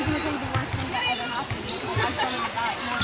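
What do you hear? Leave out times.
Basketball bouncing on a hardwood gym floor during play, a series of irregular low thumps that echo in the large gym, under the chatter and calls of the crowd and players.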